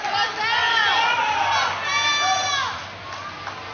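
A small group of gymnastics teammates shouting and cheering together with raised, overlapping voices, dying down about three seconds in.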